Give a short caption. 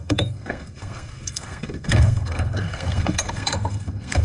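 A hand wrench clicking and knocking on the hydraulic line fittings of a Hydroboost brake booster as the pressure lines are loosened, with irregular metallic clicks and dull knocks.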